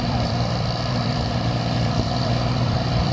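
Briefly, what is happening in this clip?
New Holland 8080 combine harvester's diesel engine running steadily with its harvesting machinery turning as it drives through deep paddy mud.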